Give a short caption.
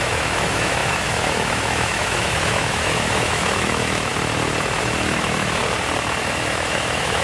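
Ilyushin Il-14T's Shvetsov ASh-82T fourteen-cylinder radial engine running on the ground after start-up, its propeller turning.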